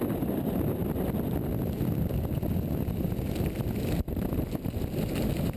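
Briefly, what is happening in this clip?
Loud, steady wind rumble buffeting the microphone of a camera during a descent under an open parachute canopy.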